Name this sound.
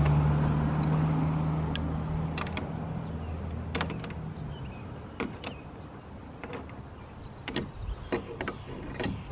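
motor hum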